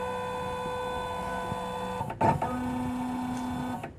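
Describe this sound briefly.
LongMill CNC router's stepper motors moving the axes through an automatic AutoZero touch-plate probing cycle to find the work zero.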